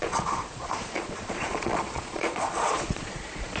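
Hands handling metal tools in a padded fabric tool case: a string of light, irregular clicks and taps with soft rustling.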